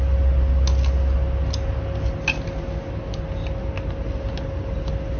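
Scattered light plastic clicks and taps of wire connectors being handled and plugged into a refrigerator control-board test kit, over a faint steady tone. A low hum underneath stops a little over one and a half seconds in.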